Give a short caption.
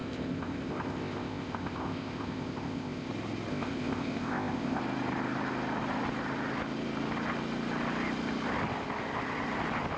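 Motorcycle engine running as the bike rides a dirt road, its pitch stepping down a few times.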